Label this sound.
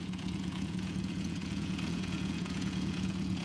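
motorcycle engine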